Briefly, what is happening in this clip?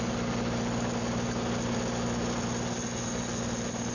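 Engines running steadily.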